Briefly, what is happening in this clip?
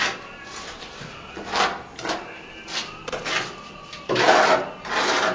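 A small trowel scraping wet mortar onto a rendered wall in repeated strokes.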